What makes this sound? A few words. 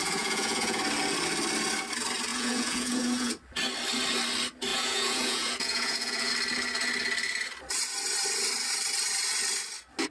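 wood lathe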